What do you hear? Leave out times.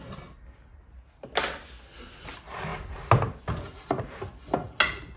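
A metal speed square and a circular saw being set against a 2x4 board: scattered knocks and clacks of metal on wood with short scrapes, the saw not running.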